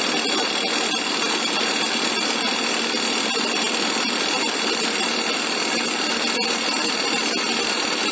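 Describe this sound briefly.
Excavator-mounted hydraulic rock drill boring into rock: a loud, steady, unbroken drilling noise, with dust blowing out of the hole as it drills.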